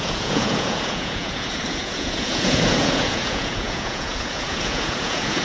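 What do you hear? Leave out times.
Black Sea surf breaking and washing over a pebble and stone beach.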